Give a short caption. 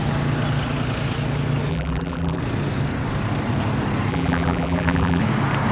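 Steady low hum of a running engine, over general outdoor background noise.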